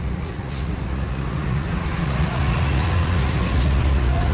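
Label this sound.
traffic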